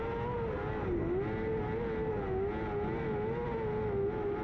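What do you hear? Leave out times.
Non-wing micro sprint car's 600cc motorcycle engine at racing revs, its pitch dipping briefly as the driver lifts for each turn and rising again down the straights.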